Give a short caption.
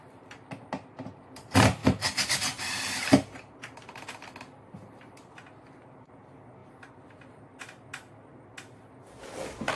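Clicks, creaks and rattles of a metal ceiling supply register being pushed into a flex duct and fastened.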